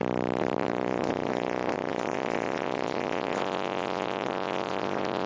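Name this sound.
subwoofer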